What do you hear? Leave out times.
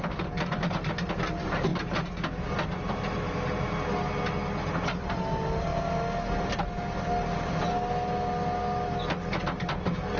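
Diesel engine of a JCB 3DX backhoe loader running under load from inside the cab while the backhoe digs. The pitch rises and falls in several stretches as the hydraulic levers are worked.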